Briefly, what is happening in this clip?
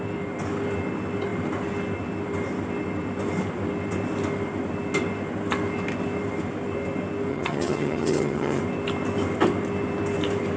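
Close-miked eating: wet mouth clicks, smacks and chewing, with fingers working through rice and fish curry on the plate.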